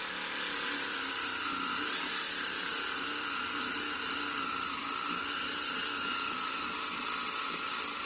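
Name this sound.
jigsaw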